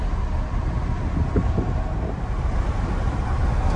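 Steady road and engine noise heard inside a moving vehicle's cabin at highway speed: a constant low rumble.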